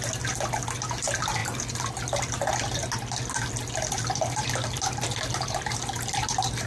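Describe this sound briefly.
Small stacked-rock garden fountain: water trickling and splashing steadily, with a constant patter of drips over a steady low hum.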